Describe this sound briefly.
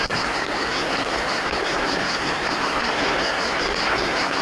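A cricket chirping in rapid, even pulses, high-pitched, over a steady hiss, with a few faint clicks.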